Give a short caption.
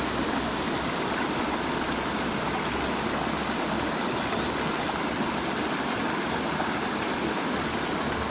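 Steady rushing noise of running stream water.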